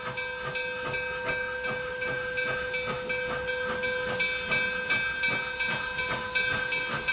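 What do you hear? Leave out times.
Nickel Plate 765, a 2-8-4 Berkshire steam locomotive, working slowly.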